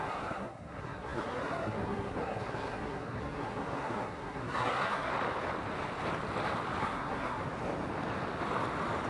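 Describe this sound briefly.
Waves washing and splashing against the foot of a concrete seawall, with wind buffeting the microphone.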